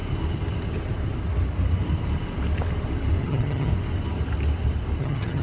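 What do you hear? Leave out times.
Wind buffeting the microphone as a steady, uneven low rumble, with water washing past the hull of a sailboat under way and a few faint ticks.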